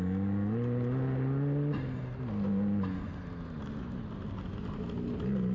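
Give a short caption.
Home-built buggy's turbocharged engine running hard.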